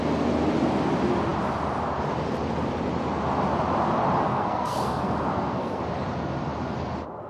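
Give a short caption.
Blizzard wind howling: a steady rush with a wavering moan that slides up and down.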